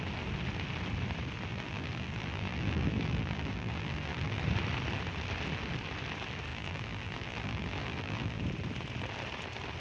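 Heavy rain pouring steadily, an even hiss of rain.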